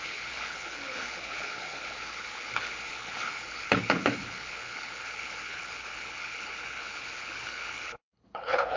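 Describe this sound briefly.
Chicken pieces sizzling as they stir-fry in a frying pan, with the spatula knocking on the pan now and then.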